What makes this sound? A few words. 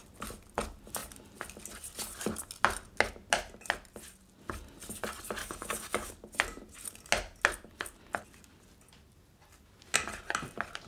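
mixing bowl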